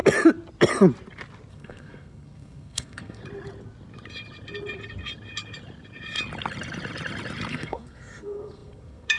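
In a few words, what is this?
cough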